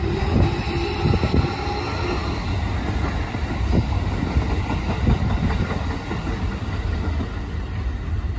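Red-and-white electric commuter train running past, its wheels clacking over rail joints about once a second at first, with a steady rumble under the clacks.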